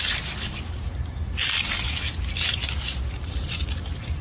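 Cucumber vines and leaves rustling and tearing as they are pulled down from the trellis by hand, in a few short dry bursts, the loudest about one and a half seconds in. A steady low rumble lies underneath.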